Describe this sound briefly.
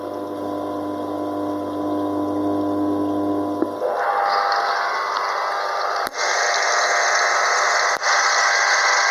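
Aquarium equipment running steadily.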